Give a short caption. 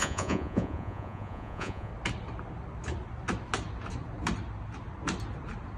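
Irregular clicks and ticks of screws being backed out of the wooden 2x6 boards of a piano shipping crate by hand.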